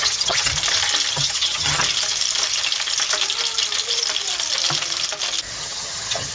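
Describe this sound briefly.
Breaded chicken deep-frying in a pot of hot oil: a steady sizzle and bubbling, with occasional light clicks of tongs against the pot as pieces are turned and lifted out.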